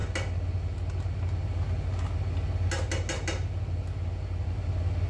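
Sharp taps against a frying pan as spice powder is tapped out of a packet: two near the start, then four quick ones about two and a half seconds in. A steady low hum runs underneath.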